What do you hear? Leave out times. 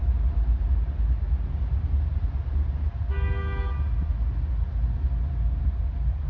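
Diesel locomotive rumbling steadily as it approaches slowly.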